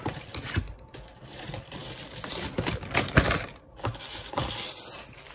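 Cellophane wrapping crinkling and rustling while things are handled and set down on a table, with irregular light knocks and clicks; the sharpest knock comes about three seconds in.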